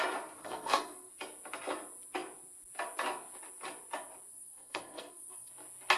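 Tin snips cutting a metal rain gutter: an irregular run of sharp cutting strokes, loudest just after the start and again near the end.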